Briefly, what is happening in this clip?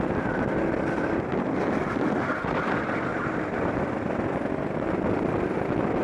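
Go-kart engine running hard on track, its pitch rising and falling again and again as it accelerates out of corners and eases off into them.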